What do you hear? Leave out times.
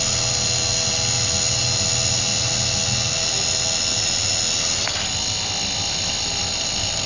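Small electric motor of a homemade rotary subwoofer spinning its fan disc.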